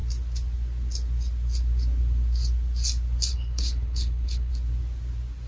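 Merkur Futur double-edge safety razor cutting the hairs on a lathered face and neck: a dozen or so short, faint scraping strokes at an uneven pace, over a steady low hum.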